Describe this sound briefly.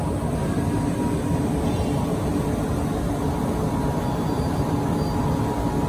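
Steady machinery din of a steel rolling mill, with its motors and roller tables running.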